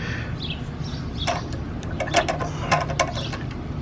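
A handful of light metal clicks and taps from about one and a half seconds in, as an Allen key works a set screw on a pressure washer pump's brass unloader valve. Behind them is a steady low rumble.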